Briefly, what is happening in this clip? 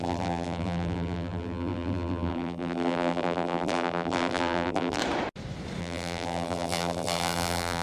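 Rally cars on a gravel stage. First a Mitsubishi Lancer rally car accelerates away, engine running hard with gravel crackling and pelting. After an abrupt cut a Subaru Impreza rally car approaches and passes at full throttle, its engine pitch rising through the gears over the hiss of tyres on loose gravel.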